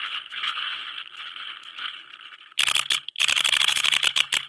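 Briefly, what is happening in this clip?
Paintball marker firing.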